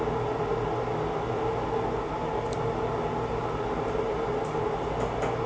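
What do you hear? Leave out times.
Steady mechanical hum of running room ventilation, even and unchanging, with a few faint light taps as hands work against the wall.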